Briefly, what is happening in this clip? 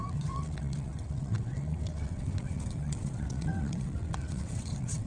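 Outdoor ambience: a steady low rumble, with a few faint short rising chirps and scattered light clicks and crackles of dry palm fronds as the baby monkeys shift on them.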